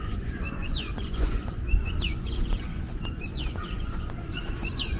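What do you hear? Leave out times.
Birds calling.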